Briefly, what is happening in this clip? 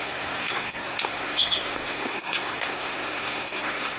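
Close-up eating sounds.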